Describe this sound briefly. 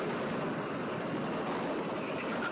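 Go-kart engine running at speed, heard loud and steady from the driver's seat.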